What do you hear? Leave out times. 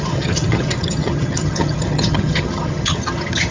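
Close-up eating of crispy fried chicken wings and onion rings: crunching bites and chewing, with frequent sharp crackles throughout.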